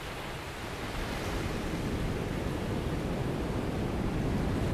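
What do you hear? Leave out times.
Small ocean waves breaking and washing up onto a sandy beach.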